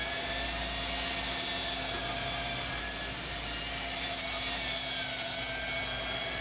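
Sportfishing boat's engines running steadily at trolling speed, a low rumble with a steady whine over the rush of the wake.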